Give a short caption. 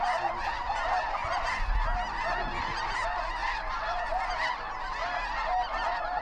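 A huge flock of snow geese calling overhead: a continuous din of many overlapping honks.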